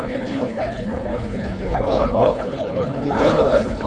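Several people's voices talking over one another: overlapping chatter.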